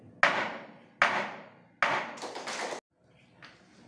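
Wooden gavel struck on a desk three times, evenly spaced, each knock ringing on in the room before the next. They are the ceremonial gavel strikes that formally seal the swearing-in of an official.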